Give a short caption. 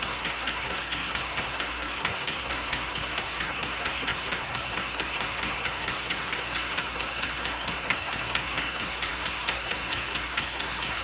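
A machine running steadily, a constant hum and hiss with a fast, even pulsing.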